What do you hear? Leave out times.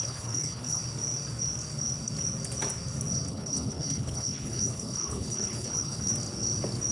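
A crowded colony of two-spotted crickets (Gryllus bimaculatus) chirping together: a steady, high, rapidly pulsing trill made by the males rubbing their wings. A few sharp clicks cut in.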